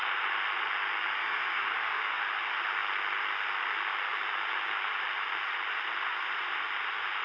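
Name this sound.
shortwave radio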